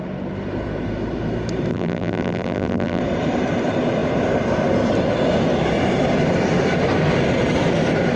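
PKP EN57 electric multiple unit pulling into the station, its running noise growing steadily louder as it comes closer.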